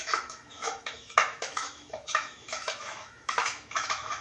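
A metal spoon scraping and knocking inside a stainless-steel mixer-grinder jar as thick ground coconut paste is emptied out: a string of irregular scrapes and clicks, several a second.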